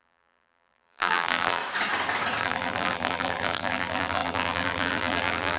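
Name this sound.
motorcycle engine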